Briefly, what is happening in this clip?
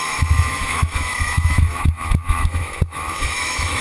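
Small youth dirt bike engine running along a trail, its pitch rising and falling with the throttle, heard from a helmet camera with frequent thumps and low buffeting on the microphone.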